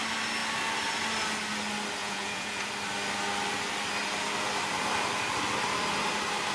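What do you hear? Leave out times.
Steady mechanical hum from an unseen motor.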